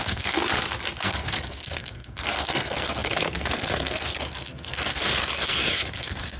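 Plastic packaging crinkling and rustling as it is handled and pulled open, with a brief pause near the middle.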